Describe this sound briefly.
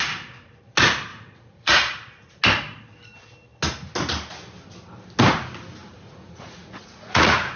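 Butcher's knife chopping down through a lamb carcass to split it, a series of sharp whacks: a few scattered blows.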